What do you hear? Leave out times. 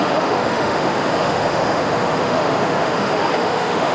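Steady chorus of insects at dusk, a continuous high-pitched shrill drone over a dense background hum.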